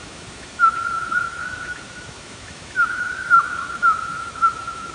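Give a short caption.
Russian hounds baying on a trail, faint with distance.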